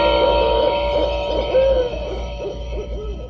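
A series of owl hoots over a steady eerie drone of held tones, all fading out toward the end.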